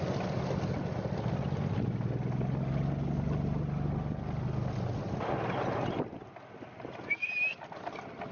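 Golf cart running as it drives along, a steady engine hum that rises slightly, then cuts off about six seconds in, just after a brief rush of noise.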